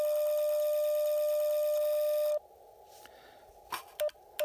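Icom IC-705 transceiver's CW sidetone: one steady tone with faint clicks while it sends a carrier for the Mat-Tuner mAT-705Plus antenna tuner to tune up. The tone cuts off about two and a half seconds in, leaving the radio's hiss, then a click and two short beeps at the same pitch near the end. The tuner has found a 1-to-1 match.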